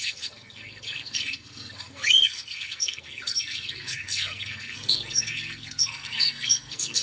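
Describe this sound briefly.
A flock of budgerigars chattering and warbling without pause, a dense stream of quick chirps with short rising whistled notes mixed in.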